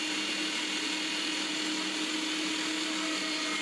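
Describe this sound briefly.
HOMGEEK electric meat grinder's motor switched on and running with a steady whine while grinding peanuts through its finest plate into nut butter.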